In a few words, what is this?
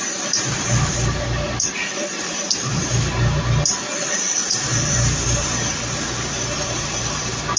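airbrush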